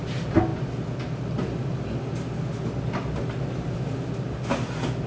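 Steady low background hum with a few light knocks or clicks, the sharpest about half a second in and another near the end.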